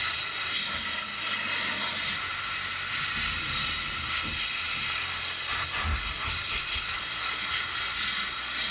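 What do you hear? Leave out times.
Media blaster's nozzle hissing steadily as the abrasive-laden air jet strips a steel bracket.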